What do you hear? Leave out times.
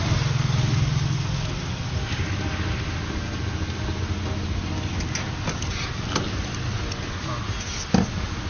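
A steady low hum runs throughout.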